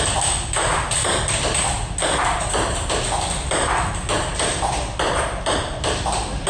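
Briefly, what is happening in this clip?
Table tennis ball being hit back and forth in a practice rally: a continuous run of sharp, quick clicks as the ball strikes the bats and bounces on the table.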